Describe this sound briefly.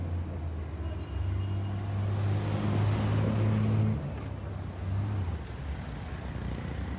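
Busy street traffic.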